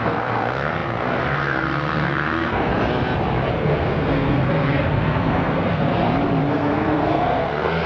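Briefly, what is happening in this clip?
Dirt bike engines revving hard as enduro motorcycles ride through the mud, several at once, their pitch rising and falling with the throttle and gear changes.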